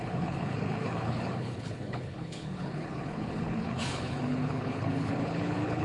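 Nissan Diesel KK-RM250GAN city bus's diesel engine running under way, its note rising slightly in the second half as it pulls. A short sharp hiss of air comes about three and a half seconds in, typical of the bus's air brake system.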